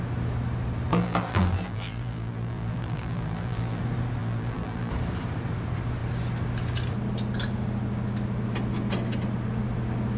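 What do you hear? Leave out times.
Metal hose couplings and fittings clanking as a tanker's discharge hose is hooked up, four loud clanks spread out with smaller knocks between, over a steady low mechanical hum.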